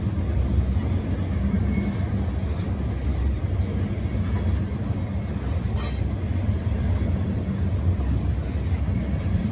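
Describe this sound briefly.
Freight train of tank cars rolling past at close range: a steady rumble and clatter of steel wheels on the rails.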